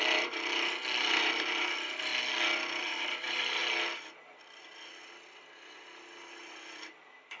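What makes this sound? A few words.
wood lathe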